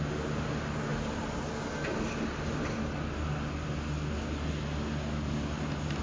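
Gondola lift station machinery running with a steady low hum of several held tones as a cabin rolls out of the station. The hum breaks off suddenly near the end.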